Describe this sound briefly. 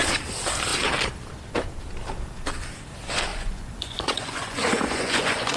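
DEERFAMY folding camping cot being unpacked and handled.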